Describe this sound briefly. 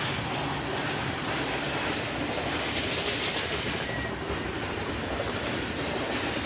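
Freight train hopper cars rolling past with a steady wheel rumble and clickety-clack over the rail joints.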